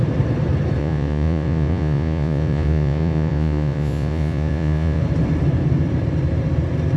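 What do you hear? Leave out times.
Steady low rumble.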